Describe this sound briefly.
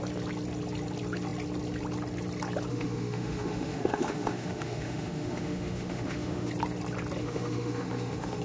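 Water pouring and trickling down a rock waterfall into a koi pond, steady, over a low steady hum.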